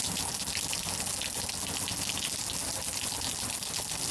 koeln, eaves gutter - Köln, eaves gutter
Heavy rain, damaged eaves gutter.
recorded july 3rd, 2008.
project: "hasenbrot - a private sound diary"